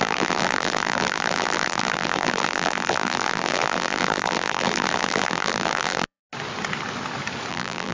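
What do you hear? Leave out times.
Heavy rain pouring onto a lake surface, a loud dense hiss.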